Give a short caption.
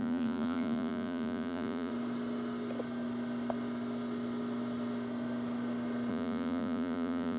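Electric pottery wheel motor humming steadily with a low, even tone.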